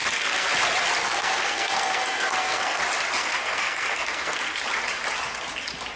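Large audience applauding in a big auditorium. The clapping starts suddenly just after the start and slowly dies down toward the end.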